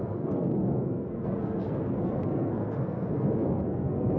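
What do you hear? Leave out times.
Volcanic eruption with a lava fountain.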